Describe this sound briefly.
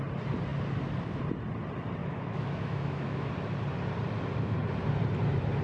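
GE BB36-7 diesel-electric locomotives working a loaded train.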